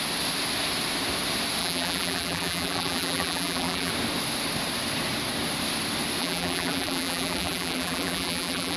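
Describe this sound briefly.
CF-340 rollover car wash machine washing a car.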